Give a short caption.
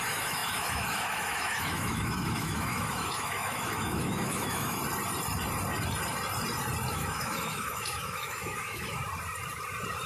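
Heavy rain pouring down in a windy storm, a steady hiss of rain on a flooded street.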